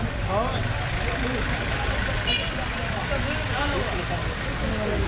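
Busy produce-market hubbub: many men talking at once in the background over a steady low rumble like an idling truck engine. A brief high-pitched squeak sounds about halfway through.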